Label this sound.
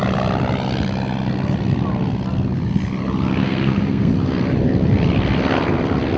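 biplane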